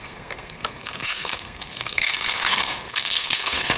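Crinkly rustling and a quick run of small clicks and scrapes as an ATI Radeon HD 5870 graphics card is handled and guided into a Mac Pro's PCIe bay. The sound is busiest from about a second in until near the end.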